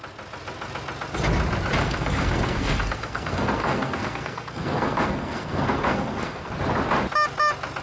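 A motor vehicle engine running, getting louder about one and a half seconds in, with two short high beeps near the end.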